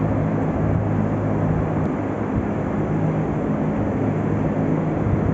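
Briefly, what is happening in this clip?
Rows of large barn ventilation fans running together: a steady, loud drone with a low motor hum underneath.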